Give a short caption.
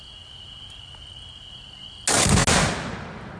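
A rifle shot setting off a tannerite target.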